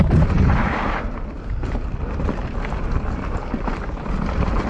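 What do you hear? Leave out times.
Mountain bike riding down a rough trail: wind buffeting the microphone over tyre rumble and knocks from bumps and roots.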